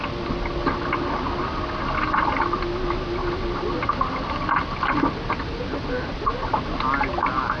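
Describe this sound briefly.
Canoe drifting on calm river water: a steady hiss with faint water gurgles against the hull and a few light knocks and ticks.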